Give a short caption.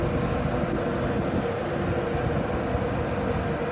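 InterCity 225 train, a Class 91 electric locomotive hauling Mark 4 coaches, moving slowly away: a steady rumble of wheels on rail with a humming tone from the locomotive that fades as it draws off.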